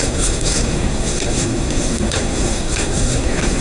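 Tarot deck being shuffled by hand: faint, irregular clicks and snaps of card edges, the sharpest about two seconds in.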